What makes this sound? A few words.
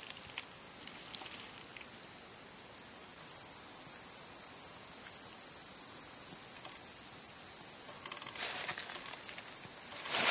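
insects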